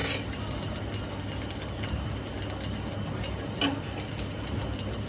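Beef kofte sizzling steadily in frying oil in a pan, with a light clink about four seconds in.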